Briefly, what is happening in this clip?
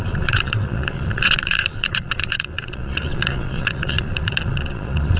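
Car cabin noise while driving: a steady low engine and road hum, with frequent irregular sharp ticks and rattles over it.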